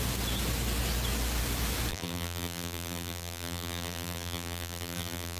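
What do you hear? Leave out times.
Outdoor woodland recording playing from a laptop's speakers: steady hiss and low hum with faint, scattered bird chirps.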